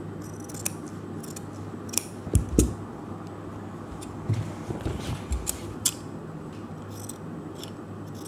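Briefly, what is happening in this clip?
Large scissors cutting through a white sheet in irregular snips.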